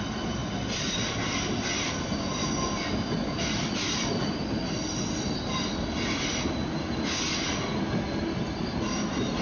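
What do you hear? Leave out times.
ÖBB Nightjet coaches rolling through curved points, their wheels squealing in high tones that come and go over a steady rumble.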